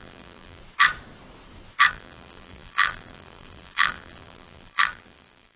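A clock ticking: six sharp ticks, one a second, the last a little fainter.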